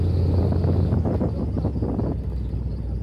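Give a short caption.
Airboat's engine and large air propeller running at cruise, a loud steady low drone.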